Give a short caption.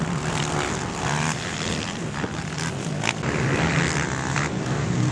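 Racing quad ATV engines revving, rising and falling in pitch as the riders open and close the throttle, with several machines heard at once.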